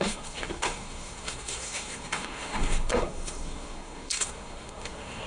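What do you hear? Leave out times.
Kindling sticks being laid over paper in a cast-iron wood stove's firebox: scattered clicks, knocks and rustles of wood against iron.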